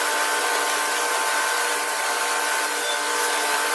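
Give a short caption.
Table saw running, its low-set blade cutting grooves into the edges of a pale laminated wood frame: a steady motor and blade whine over the hiss of the cut.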